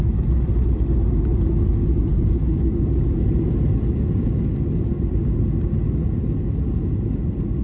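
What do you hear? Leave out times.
Airliner cabin during the landing rollout: a loud rumble from the engines and the wheels on the runway, fading gradually as the plane slows.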